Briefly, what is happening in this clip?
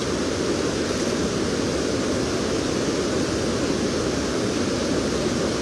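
Steady rush of fast, flood-swollen river water pouring over a weir, an even roar with no breaks.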